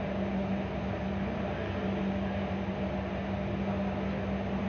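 Steady background hum with an even hiss, a low constant tone under a faint noise floor, from the recording microphone's surroundings.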